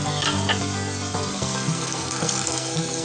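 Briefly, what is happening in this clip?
Chopped red onion sizzling in hot oil in a small frying pan while a silicone spatula stirs it. Beneath the sizzle runs a layer of steady tones that shift in pitch in steps.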